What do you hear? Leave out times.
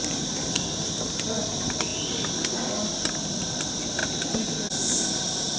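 Insects in the rainforest giving a steady, high-pitched chirring drone, with a few faint clicks.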